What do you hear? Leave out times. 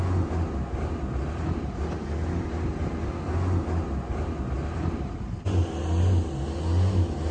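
Longtail boat engine running steadily, with wind and water noise.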